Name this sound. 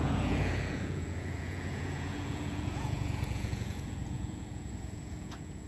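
engine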